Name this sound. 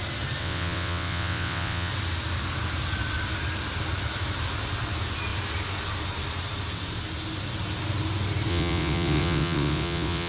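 tattoo machine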